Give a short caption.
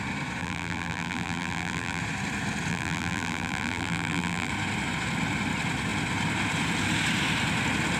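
Self-propelled combine harvester cutting a standing wheat crop, its engine and threshing machinery running steadily and growing louder as it comes closer.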